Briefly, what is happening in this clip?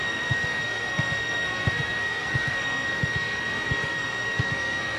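Steady high electrical whine on the cockpit intercom and radio audio feed, over a faint hiss.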